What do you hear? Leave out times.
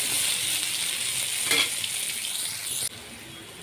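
Sliced onions sizzling in hot oil in a karahi, with the spatula clicking and knocking against the pan as they are stirred.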